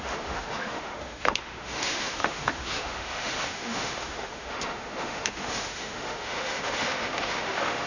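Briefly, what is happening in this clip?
Small Class 1 ground fireworks burning on grass.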